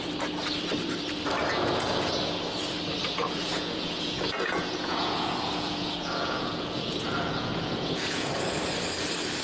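Aerosol spray can hissing steadily as antiseptic is sprayed onto an open hoof wound, starting abruptly about seven and a half seconds in. It follows a stretch of scattered knocks and handling noises.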